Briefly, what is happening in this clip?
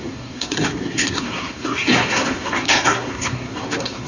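Close-miked eating sounds of rice and fish curry eaten by hand: soft chewing with many sharp wet lip smacks and mouth clicks.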